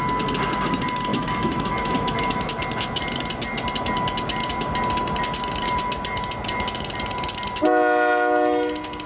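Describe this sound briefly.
A train rolling past with a clattering rumble and a thin steady squeal.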